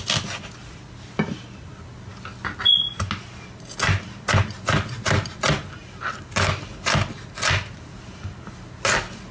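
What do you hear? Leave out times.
Kitchen knife slicing and dicing a green bell pepper on a plastic cutting board.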